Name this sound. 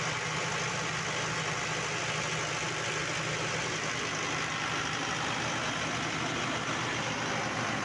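generator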